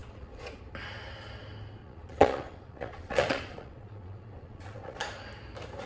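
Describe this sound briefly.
Hands connecting a battery for an RC truck's light kit: a series of separate plastic clicks and knocks.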